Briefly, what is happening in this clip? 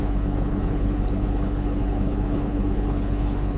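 Steady low mechanical hum with one constant tone over it, unchanging throughout.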